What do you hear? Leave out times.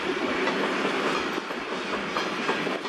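Diesel locomotive hauling a long freight train of covered wagons past, engine running and wheels rumbling over the rails.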